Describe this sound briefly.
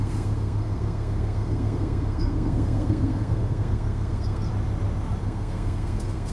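Inside the cabin of a 2004 Neoplan AN459 articulated bus, its Caterpillar C9 diesel engine running at idle with a steady low hum. A few brief clicks and rattles come through the body.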